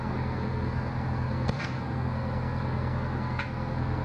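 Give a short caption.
Fire engine idling steadily with a low, even hum.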